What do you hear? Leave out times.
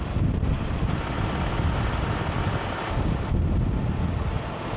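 Outdoor roadside noise dominated by the low rumble of idling heavy vehicles. A steady hiss comes and goes abruptly several times.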